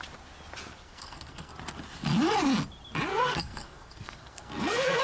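Tent fabric rustling and a zip being worked as the roof tent's skylight cover is pulled open, with light clicks and scrapes. Three short pitched sounds that rise and fall in pitch come about two seconds in, again a second later, and as a longer one near the end; these are louder than the rustling.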